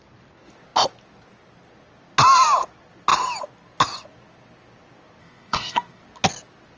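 A man coughing and gagging in a string of about eight harsh fits, one of them a longer, strained retch about two and a half seconds in. He is reacting to the vile smell of the laptop he has just opened.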